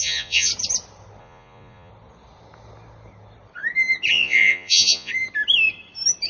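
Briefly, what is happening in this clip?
Common blackbird singing.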